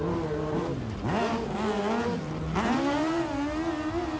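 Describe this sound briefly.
Sand rail's inline-four motorcycle engine revving hard under load in loose sand, its pitch wavering up and down with the throttle.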